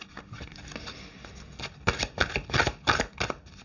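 A deck of numerology cards being shuffled by hand: soft rustling and sliding of cards, then a quicker run of crisp card flicks in the second half.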